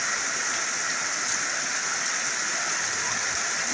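Rain pouring down steadily: an even, unbroken hiss.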